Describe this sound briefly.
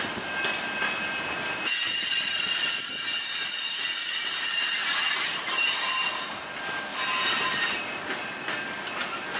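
Covered grain hopper cars of a freight train rolling past, their steel wheels clacking and rumbling on the rails.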